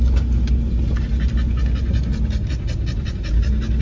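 A dog panting rapidly and evenly close by, over the steady low drone of a Land Rover Discovery 3 crawling along an off-road track.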